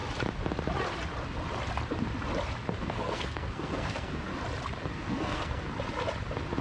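Heavy rain falling on floodwater and foliage, a steady hiss with scattered drips and splashes.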